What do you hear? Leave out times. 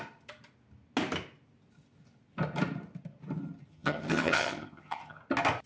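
Dried stale bread breaking and crumbling by hand, in irregular bursts of crackling and crunching, with pieces falling onto a metal tray.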